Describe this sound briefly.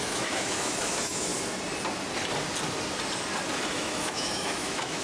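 Toe lasting machine at work: steady mechanical noise with two longer spells of air hiss and a few sharp clicks as its pneumatic parts move.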